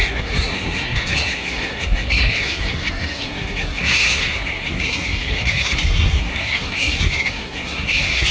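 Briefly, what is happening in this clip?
A colony of red-billed gulls calling, with many harsh, squawking calls overlapping without a break. A low, uneven rumble runs underneath.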